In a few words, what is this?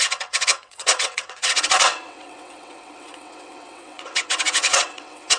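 cordless drill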